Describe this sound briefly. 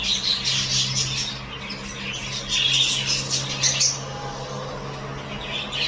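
Peach-faced lovebirds chattering, a constant stream of high, scratchy squawks and chirps.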